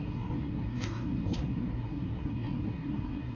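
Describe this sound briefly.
Running noise inside the passenger cabin of the Thunderbird limited express electric train at speed: a steady low rumble of wheels on rail.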